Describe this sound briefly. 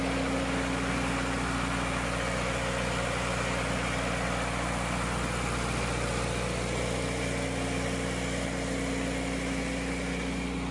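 A few faint clicks.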